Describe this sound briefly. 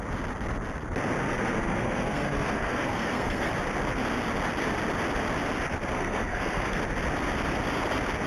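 Wind noise on the microphone of a camera riding on a mountain bike as it rolls along a tarmac lane.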